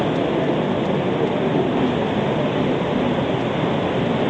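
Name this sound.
crowd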